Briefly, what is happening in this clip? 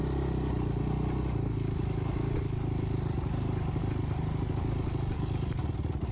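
Sport quad's single-cylinder four-stroke engine running steadily under way, with a few small knocks and rattles over it.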